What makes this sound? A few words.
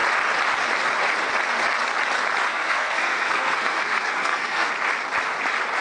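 applause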